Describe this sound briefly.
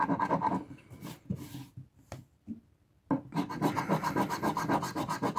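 A coin scraping the coating off an FDJ Millionnaire scratch card in rapid back-and-forth strokes.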